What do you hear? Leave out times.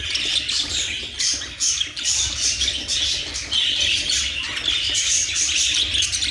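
A flock of budgerigars chattering and chirping continuously, with wings fluttering as they crowd onto a hand for seed.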